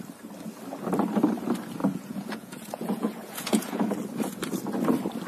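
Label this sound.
paddle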